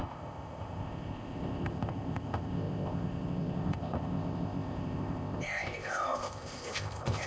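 A motor vehicle's engine running close by: a steady low hum that swells and fades over about four seconds, with a few light clicks. Voices come in near the end.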